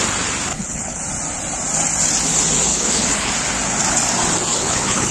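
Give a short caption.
Cars and motorbikes passing on a wet road, their tyres hissing on the wet surface, with a faint engine hum.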